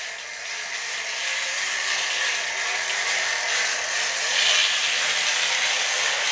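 Vintage Tri-ang electric model locomotive pulling two carriages around the track: a steady motor whir with the clatter of wheels over the rail joints. It runs, but not as well as it should, which the owner puts down to dirty track and poor connections.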